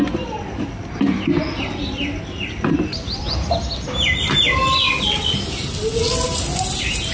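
Hands slapping and patting paratha dough flat on a metal plate: a few sharp pats in the first three seconds, with small birds chirping repeatedly nearby. A faint crackling hiss comes in during the second half.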